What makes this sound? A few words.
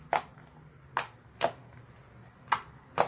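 slime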